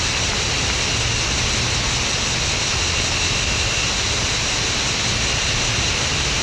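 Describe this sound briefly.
Steady outdoor background hiss picked up by a trail camera's microphone in the woods at dusk, with a faint high insect chorus of crickets or katydids running through it and a low rumble underneath.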